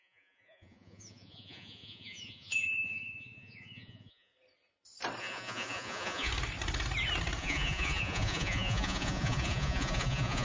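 Small birds chirping over a faint low hum. About five seconds in, a tractor engine sound starts and settles into steady, loud running with a low drone, while chirps carry on over it.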